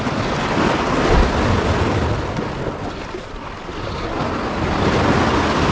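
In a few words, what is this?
ocean waves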